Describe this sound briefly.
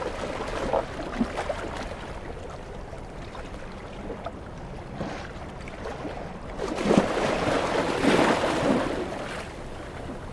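Ocean waves breaking and washing up on the shore, a hissing wash of surf that swells and fades.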